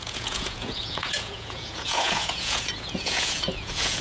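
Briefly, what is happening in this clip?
A steel jointing iron scraping lime-trass mortar off a hand board and pressing it into the joints of a slate rubble-stone wall.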